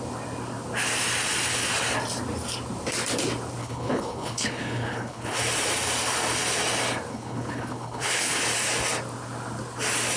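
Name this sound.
blowing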